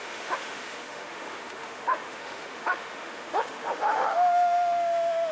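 Wild wolf calling: four short barking yelps, then a long, steady howl starting about four seconds in, sinking slightly in pitch.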